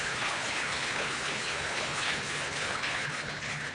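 Audience applauding, a dense spread of clapping that thins out near the end.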